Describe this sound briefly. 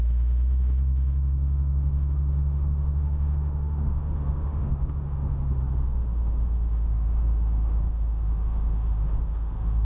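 Nissan 350Z's 3.5-litre V6 engine running under way, a deep low note that climbs and drops back several times as the revs change, with tyre and wind noise over it.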